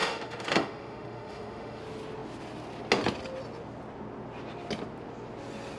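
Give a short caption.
A metal donut pan clanking against a ceramic plate as it is turned over and knocked to release baked donuts.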